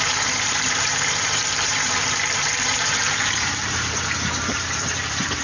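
Motorhome taps running water into a basin and sink while air bubbles are flushed out of the freshly filled water system. A steady splashing rush that gets a little quieter about two-thirds of the way through.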